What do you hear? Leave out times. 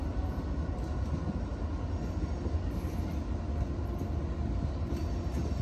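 Loaded coal hopper cars of a freight train rolling past on the rails: a steady rumble of wheels on track.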